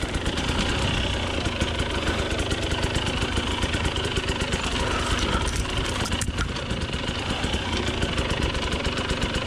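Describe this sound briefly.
Husqvarna TE 250i two-stroke enduro motorcycle engine running steadily at low revs, with a fast, even pulsing and no big revving.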